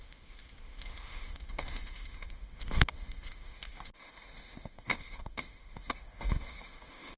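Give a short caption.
Snowboard sliding and carving over packed snow, a steady scraping rush with wind buffeting the camera microphone. A few sharp knocks cut through it.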